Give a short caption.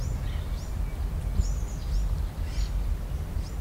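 Small woodland birds calling: repeated short, high chirps that slide downward in pitch, over a steady low rumble.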